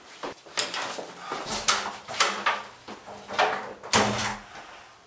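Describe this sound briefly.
A door being handled.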